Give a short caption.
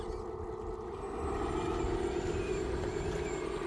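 A 1:14-scale radio-controlled Volvo A40G articulated dump truck drives loaded through shallow water with a steady whine from its drive motor and gears.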